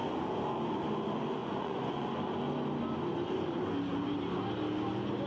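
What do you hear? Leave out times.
A pack of V8 dirt-track race cars running at race pace, a loud steady din of engines whose pitch keeps rising and falling as drivers accelerate and lift through the turns.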